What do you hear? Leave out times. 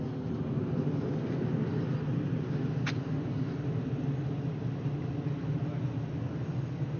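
Steady engine hum of a motor vehicle running, swelling slightly and easing off again.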